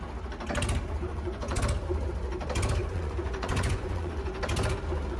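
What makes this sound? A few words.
tractor engine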